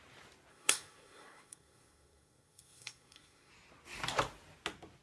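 Scattered handling and movement noises: a sharp click about a second in, a few faint clicks, then a short rustle with small clatters near the end.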